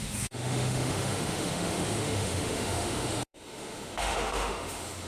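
A steady rumble with a low hum. After an abrupt cut, a sharp clack from a door's lever handle and latch about three and a half seconds in, as the door is opened.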